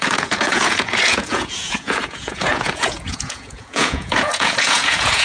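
A black plastic pot knocking and scraping on brick paving as a boxer puppy noses and pushes it, with the dog's claws scuffing the bricks. A sharp knock comes at the very start and another about four seconds in.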